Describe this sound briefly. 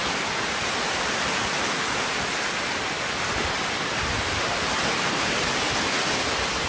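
Sea washing against a rocky shoreline: a steady rushing of small waves that swells and eases slowly, with a few faint knocks.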